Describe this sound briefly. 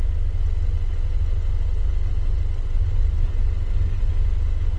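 Wind buffeting the camera's microphone: a steady, fluttering low rumble.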